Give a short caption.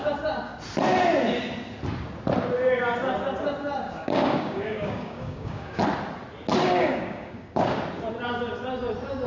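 A long padel rally.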